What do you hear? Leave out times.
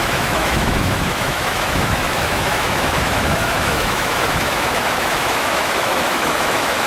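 Small mountain stream rushing over rocks, a steady rush of water.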